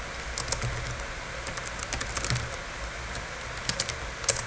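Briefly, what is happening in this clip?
Computer keyboard typing: scattered key clicks in short runs, with brief pauses between them.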